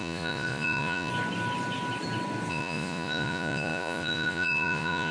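Wind chime ringing in the breeze: several tubes struck at irregular moments, each clear tone ringing on for seconds, over a low steady background rumble.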